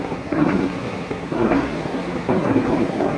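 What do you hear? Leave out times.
Water jets of the Bellagio fountains shooting up and spraying into the lake.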